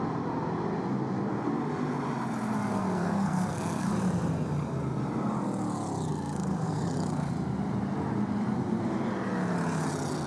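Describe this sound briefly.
Several BriSCA F1 stock cars' V8 engines racing at full throttle around a short oval. The engine pitch rises and falls over and over as the cars accelerate down the straights and lift for the bends, over a steady din of engines.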